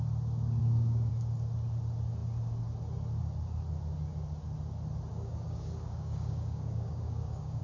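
A steady low rumble, strongest about half a second in, that drops away near the end, with faint short chirps of small birds scattered through it.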